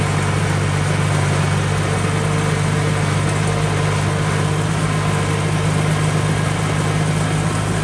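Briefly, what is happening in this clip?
Rice harvester engine running steadily at an even speed: a loud, low, continuous drone.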